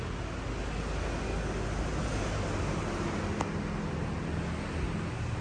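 Steady road traffic noise, a broad rumble with a low engine hum underneath, and one sharp click about three and a half seconds in.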